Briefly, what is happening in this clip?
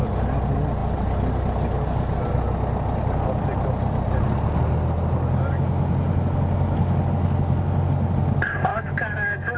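Single-engine Piper light aircraft's piston engine and propeller running steadily, heard from inside the cockpit.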